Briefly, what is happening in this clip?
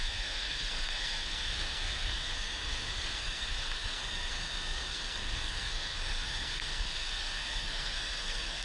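Rocky brook rushing down small cascades and chutes over sandstone ledges: a steady hiss of white water.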